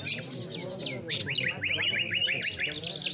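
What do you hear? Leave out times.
Several caged nightingales singing at once in overlapping chirps, whistles and trills.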